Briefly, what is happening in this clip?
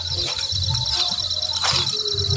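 Insects trilling steadily at a high pitch.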